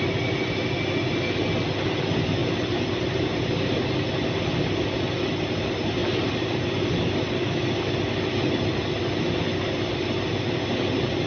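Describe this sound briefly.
Steady drone of industrial machinery running: a constant hum with several held tones over a hiss.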